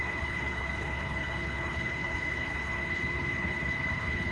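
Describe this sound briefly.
UH-60 Black Hawk helicopter in flight heard from inside the cabin: its twin turboshaft engines give a steady high-pitched whine, with a few lower steady tones, over a heavy low rotor and engine rumble. The sound holds even throughout.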